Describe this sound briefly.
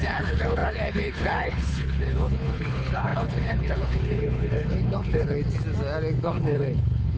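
Motor scooter being ridden, its engine and a steady low wind rumble on the microphone running throughout, with people's voices over it almost all the way through.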